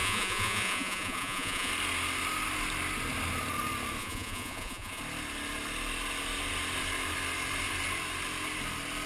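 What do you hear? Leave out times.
Suzuki DR-Z400S single-cylinder four-stroke engine running under way on a dual-sport motorcycle.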